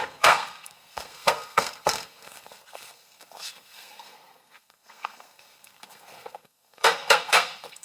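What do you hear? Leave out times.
Metal window trim being handled and fitted against steel siding: rubbing and scraping.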